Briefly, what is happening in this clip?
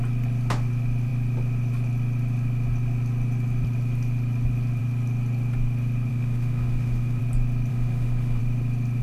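A steady low hum, with faint drips and splashes from a thin stream of tap water running into a bathroom sink, and a few soft clicks.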